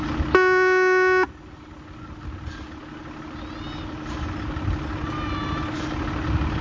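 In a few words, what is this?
fire engine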